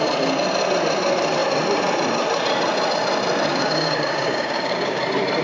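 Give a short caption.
Model diesel locomotive running past on a layout, hauling tank wagons: a steady mechanical whirring with a constant high-pitched tone.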